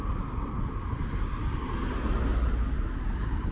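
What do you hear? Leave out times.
Road traffic: cars passing by one after another, each swelling and fading, over a steady low rumble.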